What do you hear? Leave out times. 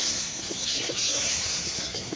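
Feral pigeons cooing over and over in short low phrases, with small birds chirping higher above them.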